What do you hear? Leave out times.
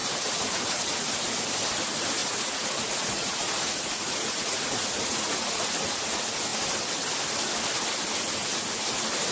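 Steady, unbroken rush of a tall waterfall pouring into its pool, an even wash of water noise with no separate splashes or breaks.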